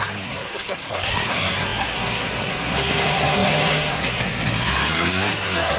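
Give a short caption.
Lifted Toyota 4Runner's engine idling as it crawls up a steep rock ledge.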